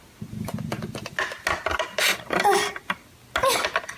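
Small plastic Littlest Pet Shop figurines being handled and set down in a plastic dollhouse set, giving a string of sharp clicks and knocks after a brief low rumble of handling noise.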